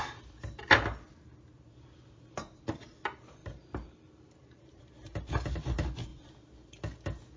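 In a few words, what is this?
knife cutting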